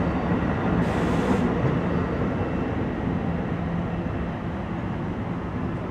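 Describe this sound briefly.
NJ Transit ALP-46 electric locomotive and its bi-level passenger cars arriving and slowing: a steady rumble of wheels on rails.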